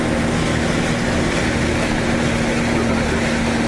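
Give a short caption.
Engine of a small craft running steadily while under way on open water, a constant hum over the rush of water and wind, heard from behind the windscreen.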